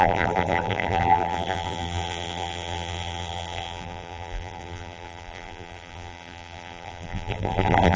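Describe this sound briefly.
Scuba diver breathing through a regulator underwater.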